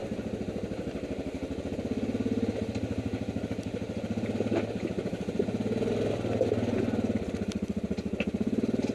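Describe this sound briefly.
ATV engine running at low revs over rocky ground.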